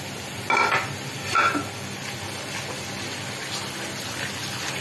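Sliced onions and whole spices sizzling steadily in hot oil in a karahi as they are stirred, with two sharp, ringing clatters against the pan a little under a second apart, about a second in.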